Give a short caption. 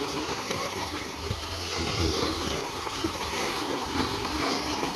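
Small sea waves breaking and washing over a rocky shore ledge in a steady rush, with wind buffeting the microphone in an uneven low rumble.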